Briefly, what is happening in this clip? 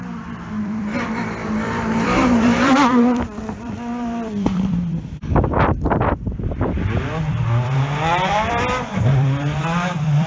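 Rally car engines revving hard and shifting gear as they drive past on loose gravel and dirt stages, the pitch repeatedly climbing and dropping.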